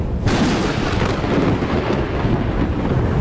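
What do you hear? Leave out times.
Thunderstorm with rain: low rolling thunder.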